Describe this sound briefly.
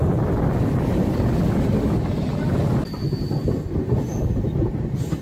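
Konark Express passenger train running, heard from inside the coach: a steady rushing rumble with wheels clattering over rail joints.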